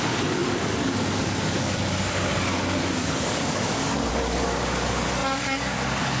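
Semi-truck ploughing through deep floodwater: a steady rush and splash of water thrown up by its tyres, over the truck's engine.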